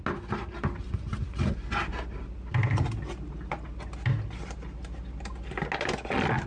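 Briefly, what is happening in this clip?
Chef's knife cutting a tomato on a wooden cutting board.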